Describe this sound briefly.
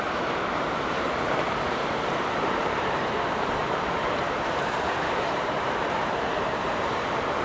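Steady rushing of water and wind noise, even throughout with no distinct engine note.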